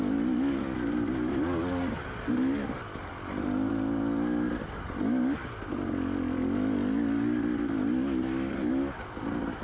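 Trail motorcycle's engine under throttle, its note rising and falling as the throttle is opened and eased off over and over, with several short dips where it backs off.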